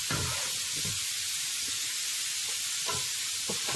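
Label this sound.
sizzling gravy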